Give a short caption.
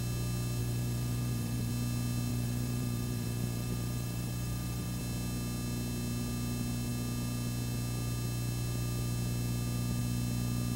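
Steady low electrical hum with faint high whine.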